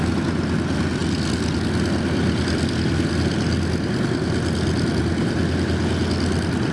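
Twin radial piston engines of a PBY Catalina amphibian running steadily on the ground, propellers turning, a loud even drone that cuts in abruptly a moment in.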